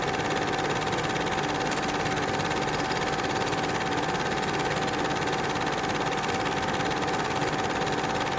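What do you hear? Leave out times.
Steady mechanical running hum with hiss and a constant mid-pitched tone, unchanging.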